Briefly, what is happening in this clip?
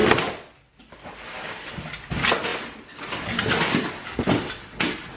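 A cardboard shipping box being torn open and its crumpled kraft packing paper and foam pulled out: a run of irregular tearing, scraping and rustling noises.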